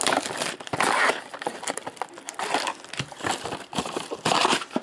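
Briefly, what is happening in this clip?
Plastic shrink wrap and a foil card-pack wrapper crinkling and tearing as a trading card box is cut open with a utility knife and its pack unwrapped.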